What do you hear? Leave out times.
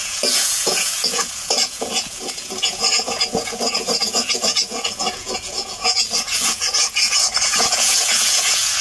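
Chicken masala sizzling in a black metal kadai as a wooden spatula stirs and scrapes it, with frequent clicks and knocks of the spatula against the pan.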